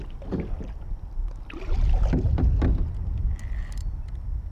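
Plastic kayak hull knocking and water sloshing against it, over a low rumble of wind on the microphone, with a brief high whine just before three and a half seconds in.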